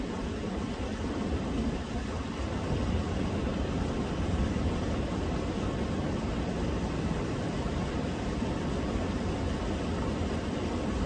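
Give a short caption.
Shallow stream rushing over rocks in small rapids: a steady, even rush with a low rumble underneath.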